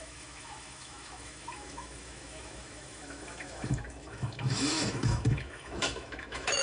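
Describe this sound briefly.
Kitchen dishes and utensils clattering and clinking as they are moved and put away.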